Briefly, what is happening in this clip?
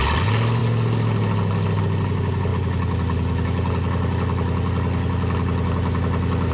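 A low electrical hum.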